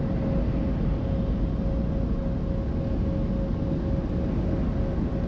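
Automatic car wash machinery running, heard from inside the closed car: a loud, steady rush of noise with a constant thin whine running under it.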